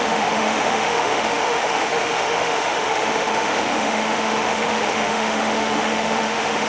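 Jeep Commander's 5.7-litre Hemi V8 idling steadily, heard with the hood open.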